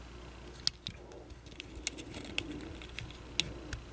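Small hard-plastic clicks and taps as a snug-fitting plastic gap-filler piece is worked into the foot of a Transformers Siege Ironhide action figure by hand. A handful of sharp, scattered clicks, the loudest about a second in.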